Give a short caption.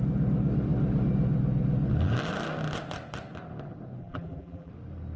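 2009 Ford Crown Victoria's 4.6-litre V8 running through a freshly fitted straight-pipe exhaust.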